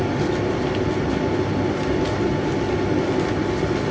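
A steady low hum from a machine in the room, unchanging throughout, with faint crinkles of joss paper being folded by hand.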